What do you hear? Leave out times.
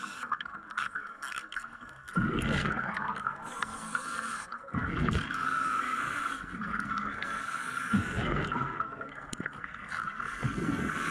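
Scuba diver breathing through a regulator underwater.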